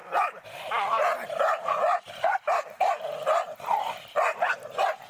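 Dogs barking in a rapid, loud string, about two or three barks a second, as they square off aggressively at close quarters.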